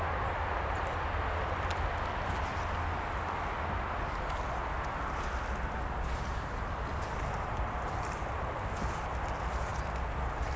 Petroleumhavenweg, Amsterdam, Nederland - Wasted Sound Petroleumhaven
With the wasted sound project, I am looking for sounds that are unheard of or considered as noise.
Noord-Holland, Nederland, 6 November 2019, 14:12